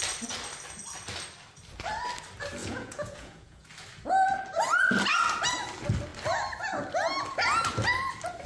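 Young puppies whining and yipping in short, high-pitched calls. There are a few calls about one and a half seconds in, then a quick run of louder ones from about halfway to the end.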